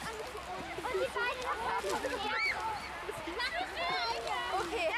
Krauthügel, Hans-Sedlmayr-Weg, Salzburg, Österreich - first snow
first snow: children sledding and sliding down sacks